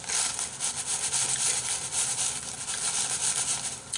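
Crinkling and rustling of a plastic packet of seaweed flakes as it is torn open and shaken out over a bowl, with many small crackly ticks.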